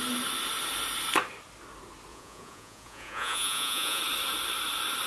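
Air hissing steadily through a vape atomizer during two long draws. The first draw stops sharply about a second in, and the second starts about three seconds in.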